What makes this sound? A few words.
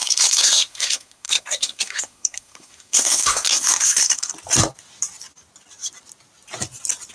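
card handling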